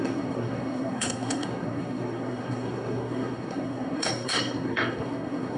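Metal spoon and small glass dish clinking against a ceramic mixing bowl: a quick cluster of three clinks about a second in, then three sharper, ringing clinks around four seconds in, the loudest of them.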